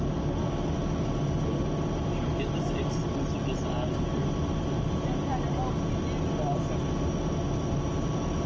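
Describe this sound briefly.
Inside a 2003 New Flyer DE40LF diesel-electric hybrid bus (Cummins ISB diesel with Allison EP40 hybrid drive) on the move: a steady drone with road noise and a constant high whine, and a few brief rattles.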